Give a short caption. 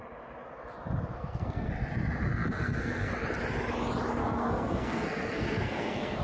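A car approaching and passing close by.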